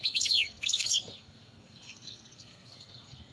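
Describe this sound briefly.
European goldfinch (Carduelis carduelis) singing.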